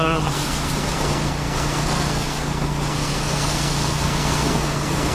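Royal Enfield Meteor 350's single-cylinder engine running steadily at cruising speed, heard through a helmet-mounted microphone under heavy wind noise. A brief wavering tone sounds in the first half-second.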